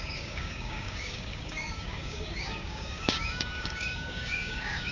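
Small birds chirping in many short, repeated calls over a steady low background rumble, with a single sharp click about three seconds in.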